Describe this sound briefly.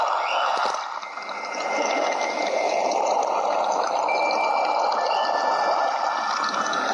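Rushing-water nature sound from a radio programme, heard through a shortwave receiver.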